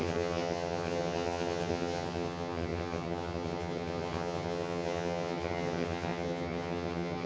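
Dirt late model race cars' crate V8 engines running on the track, a steady loud engine drone with no single car rising above the rest.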